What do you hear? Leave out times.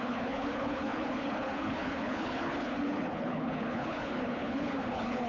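Two dirt-track midget race cars running at full throttle side by side, a loud continuous engine sound whose pitch keeps rising and falling as the drivers lift and get back on the throttle through the turns.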